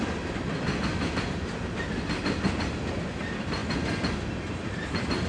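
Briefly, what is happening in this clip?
Empty coal hopper cars of a freight train rolling steadily past, a constant rumble of wheels on rail with clicks repeating in an even rhythm.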